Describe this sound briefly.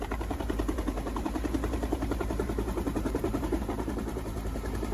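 Helicopter with its rotor beating in a rapid, steady pulse over a constant low engine drone.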